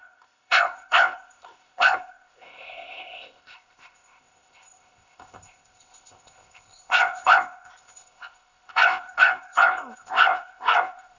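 A small dog barking in sharp, high barks that drop in pitch, in three bouts: four at the start, two after a pause of a few seconds, then five in quick succession near the end.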